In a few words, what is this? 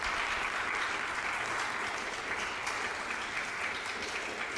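applause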